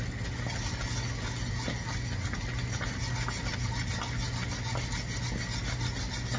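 A flat whisk scraping and rubbing around a stainless steel saucepan as boiling fudge is stirred constantly, close to 234 °F. It makes faint, repeated strokes over a steady low hum.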